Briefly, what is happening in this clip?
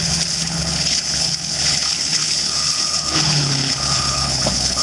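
Skid steer's diesel engine running hard while it drives a forestry mower head through brush.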